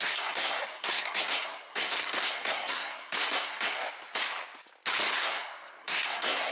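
Shotguns firing at geese overhead: a rapid series of about nine sharp reports, each trailing off briefly.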